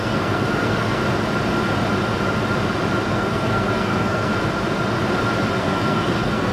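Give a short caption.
Steady drone of a Robin DR400's piston engine and propeller in flight, heard from inside the cockpit, with a thin steady high tone running over it.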